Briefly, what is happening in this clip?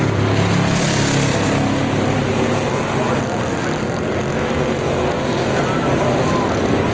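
Several dirt-track stock cars racing laps together, their engines running hard and rising and falling in pitch as they work through the turns.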